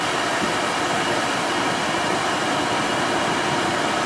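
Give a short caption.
Steady rushing air from the cabin climate-control blower of a 2013 BMW X3 xDrive28i, with the engine idling underneath.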